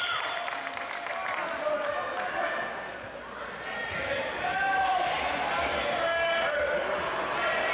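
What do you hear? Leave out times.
Basketball game in a gym: the ball bouncing on the hardwood court and sneakers squeaking, over spectators talking and calling out.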